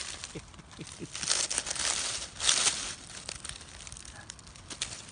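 Dry leaf litter crackling and rustling as a hand reaches into it to pick a morel mushroom. The loudest crackly stretches come about one and a half to three seconds in.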